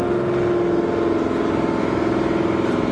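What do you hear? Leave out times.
Boat engine running steadily, a loud drone with a steady hum of tones.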